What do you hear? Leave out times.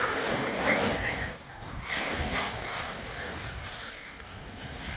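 Arrma Typhon TLR Tuned 1/8-scale RC buggy running on a 1650kV brushless motor on 6S, its high motor whine rising and falling with the throttle.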